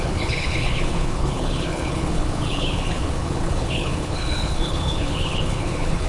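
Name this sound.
songbird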